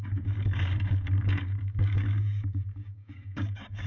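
Loud, steady low rumble with wind noise from a seat-mounted GoPro camera on a moving bicycle: road and frame vibration carried through the mount, with a brief dip about three and a half seconds in.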